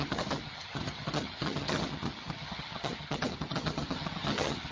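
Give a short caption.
Rifle fire from a line of 5.56 mm service rifles (M16A2 rifles and M4 carbines) shooting at once.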